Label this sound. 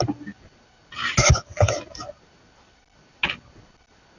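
clicks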